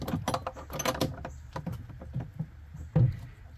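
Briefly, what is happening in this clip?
Hand tools working a battery terminal: a ratchet wrench and metal cable lugs clicking and clinking in a quick cluster.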